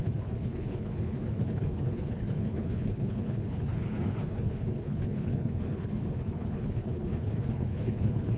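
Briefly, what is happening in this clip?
Steady low rumble of a vehicle driving, engine and road noise heard from inside the cabin.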